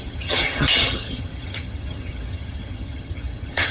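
Tarot cards being handled: a short swish of cards sliding about half a second in, ending in a sharp card snap near one second, then a single faint click near the end.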